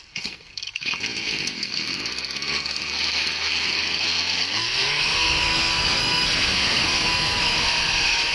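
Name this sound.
sprayer engine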